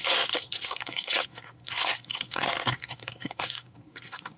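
Shiny foil wrapper of a football trading card pack being torn open and crumpled in the hands: a run of crackling, crinkling rustles that stops about four seconds in.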